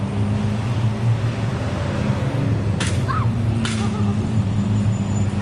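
Lamborghini engines idling with a steady low drone. Two sharp cracks come a little under a second apart, midway through.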